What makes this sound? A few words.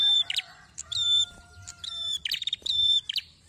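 prenjak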